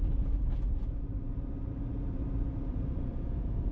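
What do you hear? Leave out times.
Car driving on a road: a steady low rumble of engine and tyres.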